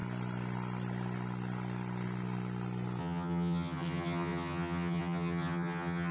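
Small orchard tractors' diesel engines running steadily under heavy load as the two tractors pull against each other on a rope. The pitch shifts slightly about four seconds in.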